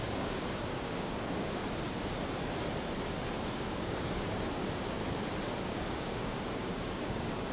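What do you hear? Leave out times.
River water pouring over a weir, a steady, unbroken rush of falling and splashing water.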